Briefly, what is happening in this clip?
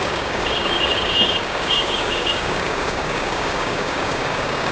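Heavy rain falling steadily on the stall's tent roof.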